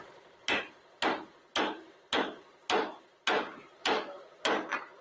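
Hammer blows on steel, a steady series of about two strikes a second, each ringing briefly. A truck's front-axle steering knuckle part is being tapped further in so it sits centred and the king pin can pass.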